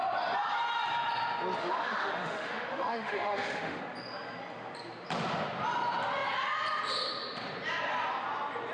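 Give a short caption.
Volleyball play in a reverberant gymnasium: repeated sharp hits and bounces of the ball, with players' voices calling out and chattering throughout.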